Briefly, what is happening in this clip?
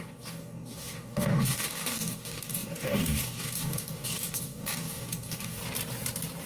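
Kitchen handling noises.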